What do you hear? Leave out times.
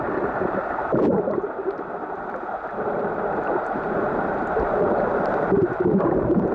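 Muffled underwater noise from a camera held below the surface: a steady rushing hum of water with a few sharp clicks and knocks against the housing.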